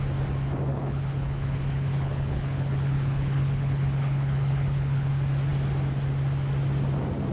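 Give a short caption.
A full-size speedboat's engine running steadily, heard from the helm.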